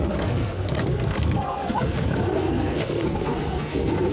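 Lions feeding at a kill: wet tearing and chewing of meat and bone, with many short sharp clicks, and low growls swelling about three and a half seconds in.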